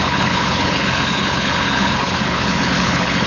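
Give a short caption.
Diesel engines of Caterpillar hydraulic excavators running steadily during demolition.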